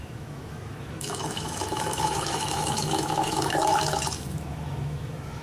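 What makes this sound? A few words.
pouring liquid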